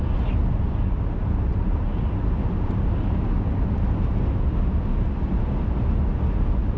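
Steady low rumble of a car driving, tyre and engine noise heard from inside the cabin.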